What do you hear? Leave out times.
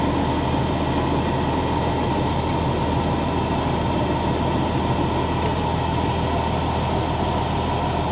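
Diesel engine of a Freightliner FLD 112 semi tractor running steadily at low speed as the truck creeps forward, heard from inside the cab as an even drone.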